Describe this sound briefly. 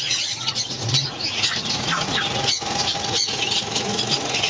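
Many caged birds, budgerigars and other small cage birds among them, chirping and chattering together in a constant high-pitched din.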